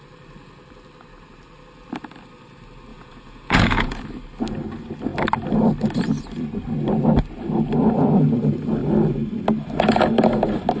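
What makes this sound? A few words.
speargun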